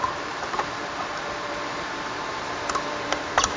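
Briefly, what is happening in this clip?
Scattered small metallic clicks and ticks as gloved fingers work at a retaining clip inside an empty BorgWarner 1356 transfer case housing.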